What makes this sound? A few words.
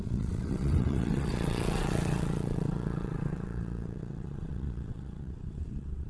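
cast net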